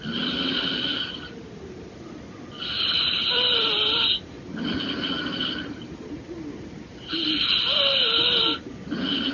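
Light snoring in slow, regular breaths, about three cycles, each a longer, louder wheezy draw with a high whistle followed by a shorter, softer breath.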